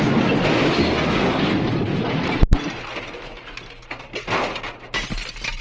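A skeleton and its chain and bucket clattering and rattling down a stone well shaft, with echoing knocks. There is one very loud sharp crack about two and a half seconds in, after which the knocks thin out and fade.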